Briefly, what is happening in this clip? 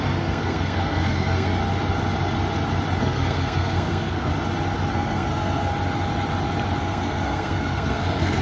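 New Holland FX48 self-propelled forage harvester running under load while it chops corn stalks for green fodder: a steady, heavy engine drone with a thin steady whine over it.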